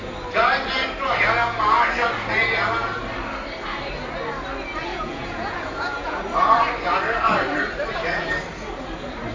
Yuyuan Garden, Shanghai - Yuyuan Garden
walking around the Yuyuan Garden, The famous tourist attractions, Very large number of tourists, Binaural recording, Zoom H6+ Soundman OKM II
Shanghai, China, 21 November 2013, 15:13